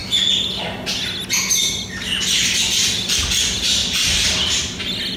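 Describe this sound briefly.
Budgerigar chicks begging while being fed.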